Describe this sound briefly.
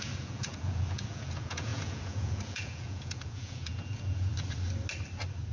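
Irregular light clicks and ticks of a small hand tool prodding the plastic and metal parts of an Audi A4 door lock latch assembly that sticks and does not extend fully, about a dozen clicks spread unevenly, over a steady low hum.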